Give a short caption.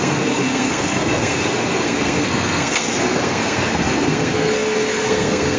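Steady, loud machinery noise from a running plastic injection moulding machine and its conveyor belt.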